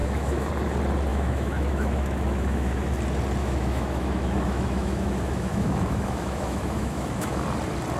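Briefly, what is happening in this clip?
Propeller aircraft engine running with a steady low drone.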